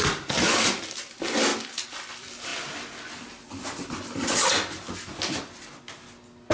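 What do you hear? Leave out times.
Tape being slit and ripped off a sealed cardboard card case, with cardboard scraping as the case is opened and emptied: a run of irregular rips and scrapes with brief pauses between them.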